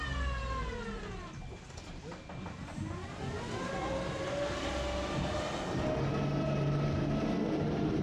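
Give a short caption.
Glass-bottom tour boat's motor being throttled for manoeuvring.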